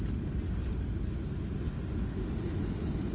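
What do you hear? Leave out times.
Jet airliner rolling fast along the runway, heard from inside the cabin: a loud, steady low rumble of engines and wheels.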